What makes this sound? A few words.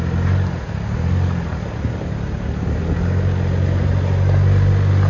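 truck engine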